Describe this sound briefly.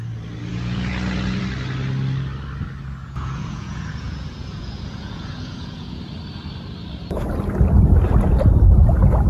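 A distant motorboat engine runs with a steady drone over the lake.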